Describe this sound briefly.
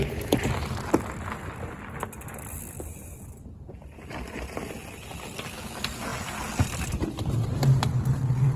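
Hardtail mountain bike riding by on a forest trail and wooden boardwalk.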